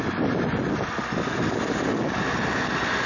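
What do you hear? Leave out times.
Tractor engines running at a grass silage clamp while a Strautmann Giga-Vitesse forage wagon unloads grass onto the heap.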